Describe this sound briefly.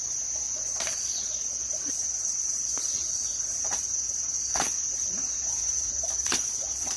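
Steady high-pitched chorus of insects, with scattered short knocks and taps as heavy grapefruit are handled and set into a woven bamboo basket; a few of the knocks are louder.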